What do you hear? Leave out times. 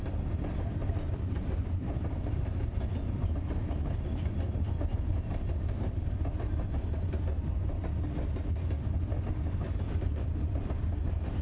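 Freight train's gondola cars rolling steadily past close by: a continuous heavy low rumble with the clicking and clatter of wheels over the rails.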